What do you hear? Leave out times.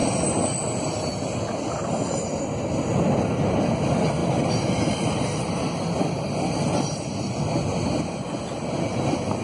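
Freight train of open-top wagons passing close by, steel wheels rolling on the rails with a steady noise.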